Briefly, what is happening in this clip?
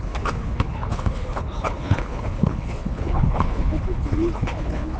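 Distant, overlapping shouts of young footballers and spectators calling across a pitch, with scattered sharp knocks of the ball being kicked.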